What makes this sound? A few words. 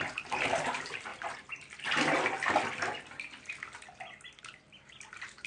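water splashing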